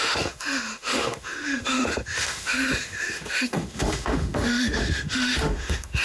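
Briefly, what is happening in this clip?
A person panting hard.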